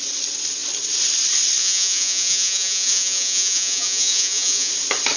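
Diced bell peppers frying in a stainless steel pan, a steady sizzle that grows louder about a second in.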